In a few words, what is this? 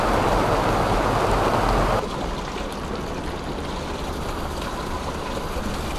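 rain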